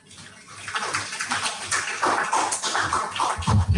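Audience applauding, the clapping building up over the first second and holding on, with a few low thumps near the end.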